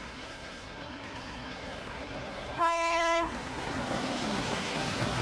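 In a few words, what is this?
diesel locomotive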